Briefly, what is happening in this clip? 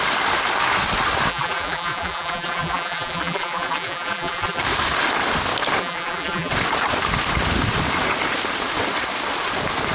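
Skis sliding over snow, a steady hiss, with wind buffeting the microphone as the skier moves downhill.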